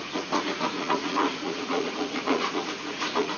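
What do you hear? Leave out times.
Pen scribbling on a small paper notepad resting on a wooden table.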